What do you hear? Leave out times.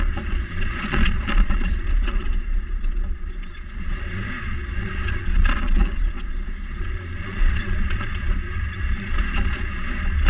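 Ariel Nomad off-road buggy's Honda four-cylinder engine revving up and down repeatedly as it is driven hard over rough dirt tracks, heard from on board. A steady rush of wind and rolling noise runs underneath, and a few sharp knocks come as the car jolts over bumps.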